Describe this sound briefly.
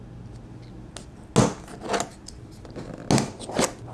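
Unboxing handling noise.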